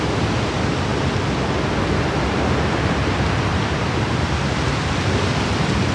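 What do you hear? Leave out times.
Steady seashore ambience: surf washing as an even, unbroken hiss, with no separate wave breaks standing out.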